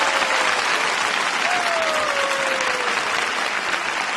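Arena audience applauding steadily, with two long falling whoops from the crowd, one fading out early and another from about 1.5 to 3 seconds in.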